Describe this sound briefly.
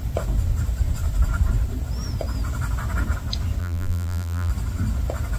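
Pencil scratching faintly on paper in short, irregular shading strokes, with a few sharp clicks.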